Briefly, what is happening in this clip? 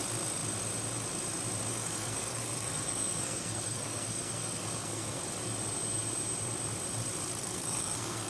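MD 500 helicopter's turbine engine and main rotor running up on the pad: a thin high turbine whine holds steady.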